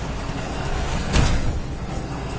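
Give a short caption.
Irisbus Citelis Line diesel city bus heard from inside the passenger cabin while under way.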